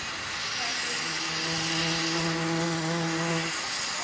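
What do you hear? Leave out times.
LMS Fowler 3F 0-6-0T steam tank engine moving slowly.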